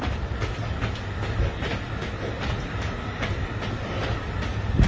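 Sneakers landing on a tiled floor during jumping jacks, giving a quick, even run of thuds about three a second over a steady low hum, with one heavier thump near the end.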